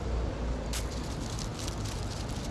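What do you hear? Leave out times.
Road traffic: a motor vehicle engine over a steady low rumble.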